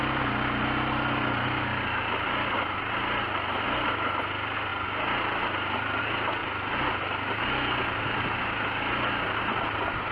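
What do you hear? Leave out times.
Adventure motorcycle engine running while riding a rough dirt track.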